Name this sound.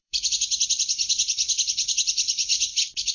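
bulbul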